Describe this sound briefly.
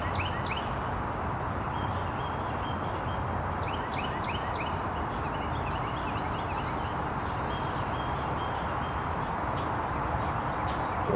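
Insects and birds.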